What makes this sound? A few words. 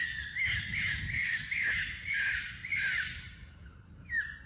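animal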